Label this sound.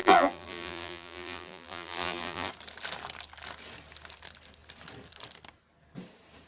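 plastic bag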